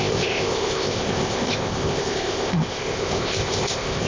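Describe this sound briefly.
Pork ribs simmering in sauce in an uncovered pan over a steady single-pitched hum. A few light clicks.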